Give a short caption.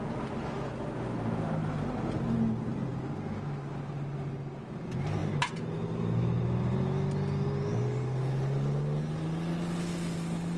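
GMC Syclone's turbocharged V6, heard from inside the cab under hard acceleration on a road course, with wind and road noise.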